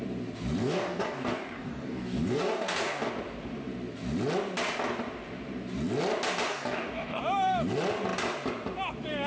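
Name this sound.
car exhaust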